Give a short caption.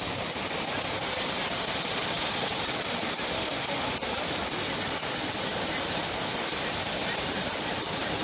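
Small waterfall of warm geothermal stream water pouring over a rock ledge into a pool: a steady splashing rush of water.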